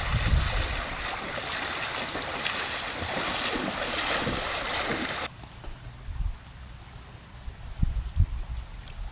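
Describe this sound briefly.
Water sloshing and splashing as people feel for fish by hand in shallow water.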